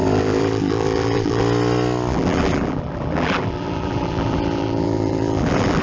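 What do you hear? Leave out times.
Kawasaki KLX110 pit bike, bored out to 143cc, with its single-cylinder four-stroke engine running under way. The engine note climbs and falls repeatedly as the rider accelerates and eases off, with a few brief knocks along the way.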